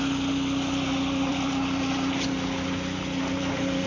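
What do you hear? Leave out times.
Concrete pump truck's engine running steadily while it pumps concrete through the boom hose, a constant hum with held tones.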